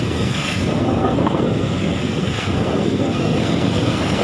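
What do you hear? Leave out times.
Sea waves breaking and washing over a rocky shore, with wind buffeting the microphone.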